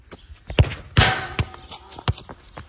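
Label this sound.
football kick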